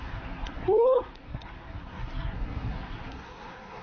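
Sea water washing against concrete tetrapods, with wind buffeting the microphone and a few faint clicks. About a second in, a short voiced exclamation, rising then falling in pitch, is the loudest sound.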